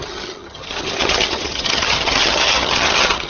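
Clear plastic wrapping crinkling and rustling as it is handled and pulled away from a gift in a box, busiest through the middle of the stretch.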